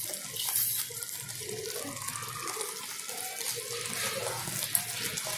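Thick tamarind and jaggery chutney bubbling in a steel pan: a steady hiss with small, irregular popping bubbles.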